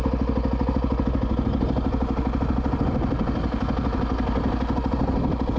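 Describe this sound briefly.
Honda XR650R's single-cylinder four-stroke engine running steadily with the bike stopped.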